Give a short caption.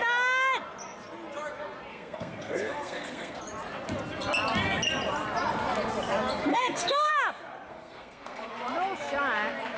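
Basketball game sounds in a large gym: a ball dribbled on the hardwood court and spectators talking and shouting.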